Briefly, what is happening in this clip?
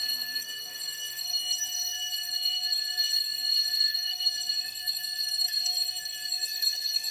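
Level crossing warning alarm sounding a steady, high-pitched tone while the crossing gates swing shut across the road.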